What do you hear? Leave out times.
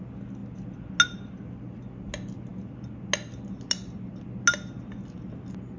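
A metal spoon clinking against the inside of a drinking glass as cooked black glutinous rice is smeared up its walls: about six sharp, separate clinks.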